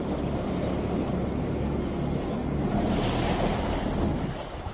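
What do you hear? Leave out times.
Small passenger ferry underway: its engine running with water rushing and splashing along the hull and wind buffeting the microphone.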